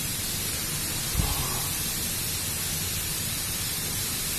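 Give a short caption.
Loud, even hiss from low to high pitches.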